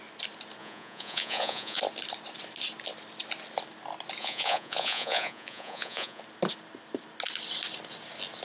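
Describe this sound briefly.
A sheet of origami paper rustling and crinkling as it is folded and creased by hand, in short, irregular crackles.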